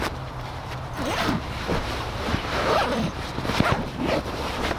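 Mummy sleeping bag being zipped up, in a series of short rasping pulls, with its nylon shell rustling as a person wriggles into it.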